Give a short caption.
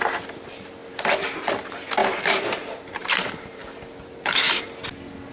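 A Bengal cat's paws and claws scuffing and scratching on a corrugated cardboard scratcher in short, irregular bursts.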